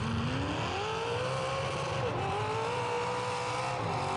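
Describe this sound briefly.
Lifted Chevrolet S-10 pickup on big mud tires.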